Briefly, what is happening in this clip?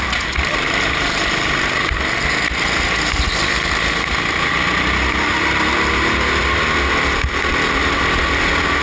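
Go-kart engine heard from the kart itself while racing, running loud and continuous with its revs rising and falling through the corners.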